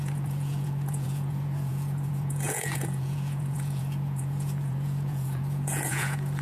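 A hand squeezing and crushing a wet paste of dry floral foam leftovers: two brief crushing sounds, the louder one about three seconds in and a weaker one about six seconds in, over a steady low hum.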